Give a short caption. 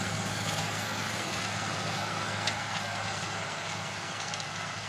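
New Holland tractor's diesel engine working steadily under load as it pulls a seedbed cultivator through the soil. The sound fades gradually as the tractor moves away.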